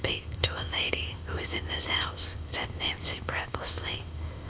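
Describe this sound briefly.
A voice whispering steadily in short phrases, with scattered soft clicks, over a steady low hum.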